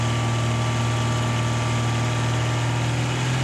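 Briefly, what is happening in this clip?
Hook-lift roll-on/roll-off truck with its engine running to drive the hydraulic hook arm as it drags a loaded bin up onto the truck. The engine speed steps up several times as the lift works.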